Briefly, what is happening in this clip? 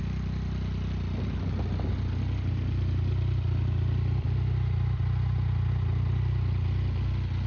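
Yamaha MT-09 three-cylinder engine idling through an Akrapovic full exhaust system with a carbon tip.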